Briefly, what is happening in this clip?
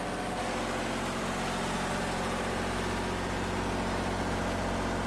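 Miller 400D diesel welder-generator engine running at a steady, unchanging speed, a constant low drone, while it supplies power to a house through the shop's back-fed panel.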